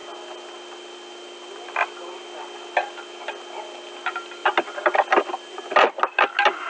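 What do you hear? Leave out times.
Plastic action figure and its accessory parts being handled and fitted together.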